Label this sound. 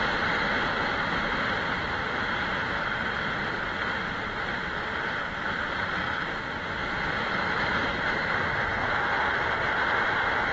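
skiing wind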